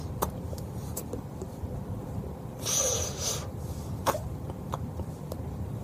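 Low room hum with scattered soft clicks of hands meeting as a man signs, and one short breathy puff of air about two and a half seconds in.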